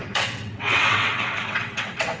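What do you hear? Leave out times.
A hard drive and its SATA data and power cables being handled and plugged in inside a metal computer chassis: several sharp clicks and knocks of connectors and metal.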